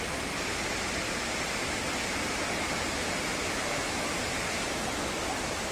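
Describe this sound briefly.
Water discharging through an open dam spillway gate: a steady, loud rush of falling water with no let-up.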